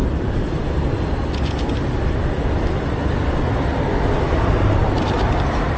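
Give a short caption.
Steady low rumble of city traffic.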